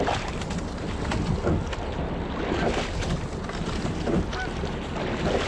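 Single rowing scull under way: water washing along the hull with a recurring splash about every one and a half seconds as the oar blades enter and leave the water, and wind on the microphone.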